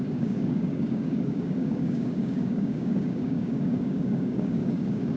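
Jet airliner cabin noise during the climb after take-off: the engines and the air rushing past the fuselage make a steady, deep, even rumble.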